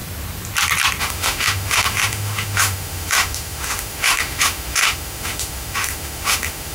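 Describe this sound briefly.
Speedcube being turned by hand in a timed solve: rapid runs of light plastic clicks and clacks as its layers snap round.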